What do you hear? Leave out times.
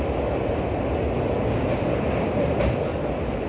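Coach of the Ratnachal Superfast Express, heard through an open window while running at speed across a steel truss bridge: a steady rumble and rattle of wheels on rails. A few sharp clicks stand out from it now and then.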